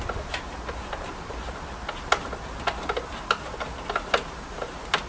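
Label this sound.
plastic nut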